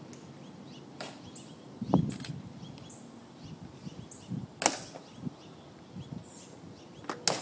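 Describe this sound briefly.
Hushed outdoor crowd ambience with faint bird chirps.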